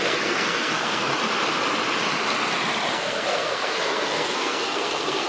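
Water of a stream running, a steady even rush.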